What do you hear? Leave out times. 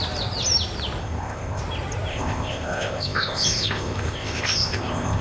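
Birds calling.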